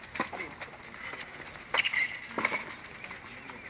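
Insect chirping in a fast, even train of short high-pitched pulses, about seven a second, broken off briefly a couple of times. A few sharp knocks sound over it, the loudest near the end.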